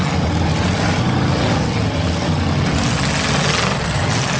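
Demolition derby car engines running hard as the cars push against each other, a dense, steady engine noise with no single crash standing out.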